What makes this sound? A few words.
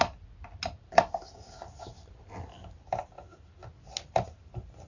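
speaker disassembly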